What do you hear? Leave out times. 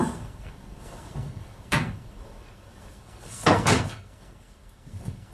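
Wood knocking on an upturned fibreglass boat hull as a curved wooden bilge runner and small wooden pieces are handled into place: a few separate sharp knocks and clatters.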